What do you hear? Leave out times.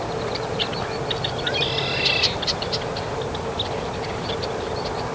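A flock of red-necked phalaropes calling: short, sharp rising chips scattered through.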